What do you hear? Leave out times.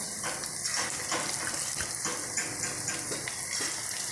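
Cabbage and gram-flour pakoras deep-frying in hot oil in an aluminium kadai, with steady sizzling and fine crackling as more batter is dropped in.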